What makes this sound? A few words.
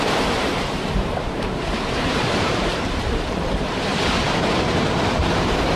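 sea waves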